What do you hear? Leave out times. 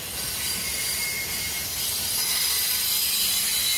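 Loaded autorack freight cars rolling past, their wheels squealing on the rails in several steady high tones over a low rumble.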